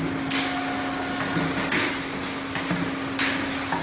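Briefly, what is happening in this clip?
Steady factory machinery noise with several sharp, irregular clacks of plastic pails being knocked together and stacked.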